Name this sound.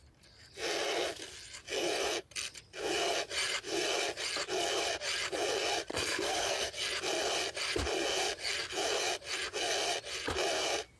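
chain file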